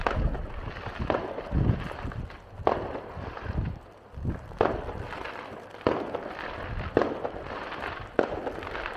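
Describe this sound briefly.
Fireworks display.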